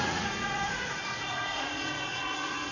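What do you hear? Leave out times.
A man's drawn-out scream, falling in pitch and fading, over sustained orchestral chords, as he drops away down a deep shaft.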